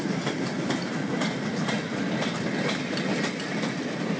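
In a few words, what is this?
steam train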